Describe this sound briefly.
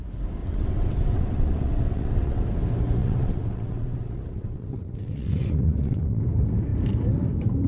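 Steady low road and engine rumble heard inside the cabin of a Maruti Suzuki Ignis on the move.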